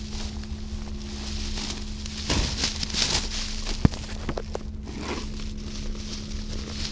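Footsteps on pavement with plastic grocery bags rustling and jostling as they are carried, and a sharp knock about four seconds in, over a steady low hum.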